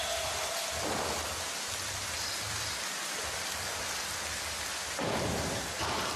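Workshop background noise: a steady hiss over a low hum, with a short louder rush of noise near the end and a smaller one just after it.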